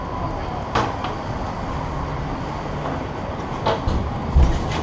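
Bicycles being wheeled into an elevator car: a few sharp clicks and rattles over a low rumble, then one heavy thump about four and a half seconds in.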